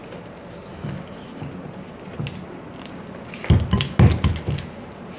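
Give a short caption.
Silicone-coated balloon whisk mashing soft butter in a glass mixing bowl.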